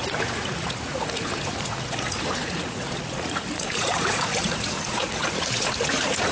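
Shallow water trickling and lapping among rocks, with a scatter of small splashes and sharp ticks starting about three and a half seconds in.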